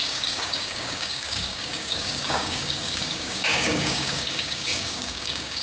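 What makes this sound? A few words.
frying pork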